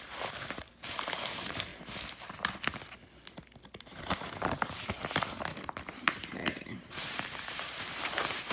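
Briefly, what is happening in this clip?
Plastic mailer bag and bubble wrap crinkling and rustling as a wrapped package is pulled out and handled, with scattered sharp crackles.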